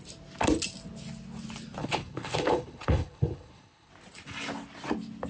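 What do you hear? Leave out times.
Deck of tarot cards shuffled by hand: irregular clicks, taps and riffles of the cards against each other.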